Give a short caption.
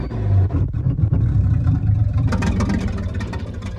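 Modified GMC M211 military cargo truck engine running loud and deep under load.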